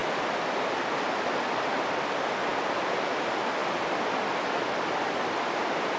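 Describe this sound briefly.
Small mountain waterfall cascading over rocks: a steady, unbroken rush of water.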